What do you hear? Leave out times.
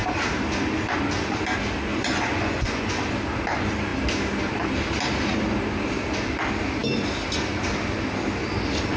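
A spoon knocking and scraping against a non-stick kadai as a runny capsicum masala is stirred: about a dozen irregular light clicks over a steady low hiss.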